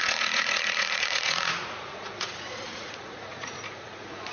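A handheld power nutrunner runs in one loud, steady burst of about a second and a half, tightening a bolt where the gearbox joins the Bentley W12 engine, then stops abruptly. A single sharp click follows about a second later.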